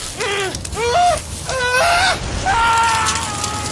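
High-pitched human vocal cries: a string of short yelps that rise and fall, then one long held scream from about two and a half seconds in that sags slightly in pitch.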